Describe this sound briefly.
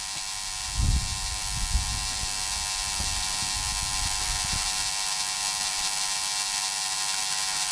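Steady electrical mains hum and hiss from an open sound system while no one is talking, with the hiss growing louder.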